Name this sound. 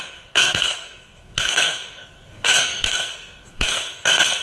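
pistol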